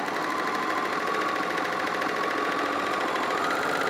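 Bernina 1150MDA overlocker (serger) running steadily under the foot pedal, stitching a wide flatlock seam with a fine, even stitch rhythm; its pitch rises slightly near the end as it speeds up.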